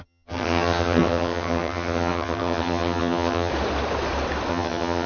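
Steady rush of flowing river water, dropping out for a split second near the start, with one short tick about a second in.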